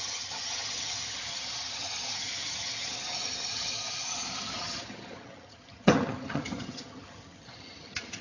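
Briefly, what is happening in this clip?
Compressed-air blow gun blasting into the water jackets of a Subaru EJ253 engine block with a loud, steady hiss, blowing out sludge and debris.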